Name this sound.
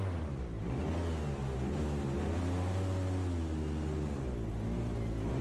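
airboat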